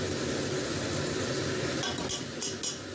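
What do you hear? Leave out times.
A masala of garlic and tomato sizzling in a pot while a spoon stirs it, over a steady background hum.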